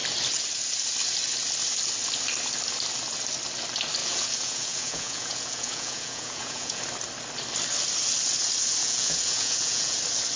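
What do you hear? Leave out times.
Floured chicken pieces deep-frying in hot oil in a wok: a steady loud sizzle with crackle, the oil at frying heat.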